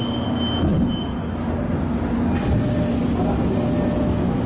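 Tokyo Metro 05 series subway train heard from inside the car, braking into a station stop: wheels rumbling on the rails under a steady motor hum, with a thin high squeal in the first second or so.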